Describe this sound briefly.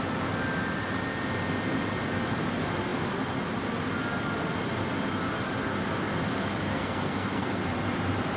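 Steady background rumble and hiss, even in level, with no distinct events.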